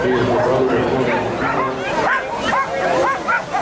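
Sled dogs in harness barking and yipping, many short overlapping barks that come thicker in the second half, over crowd chatter.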